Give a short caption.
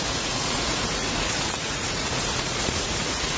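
Angle grinder grinding a steel axe head clamped in a bench vise.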